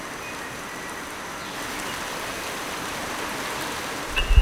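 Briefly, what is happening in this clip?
Steady rain falling on rainforest foliage, an even hiss.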